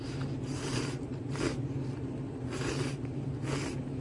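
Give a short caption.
Instant ramen noodles being slurped from chopsticks in about four short sucking bursts.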